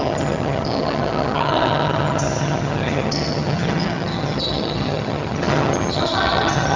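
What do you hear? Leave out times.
Basketball game sounds in a large hall: the ball bouncing repeatedly on the wooden court, many short high sneaker squeaks, and players' voices calling out, all echoing.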